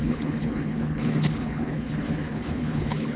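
Trading cards, some in plastic sleeves, being thumbed through by hand: faint, irregular rustling and light clicks of card and plastic sliding past each other, over a steady low hum.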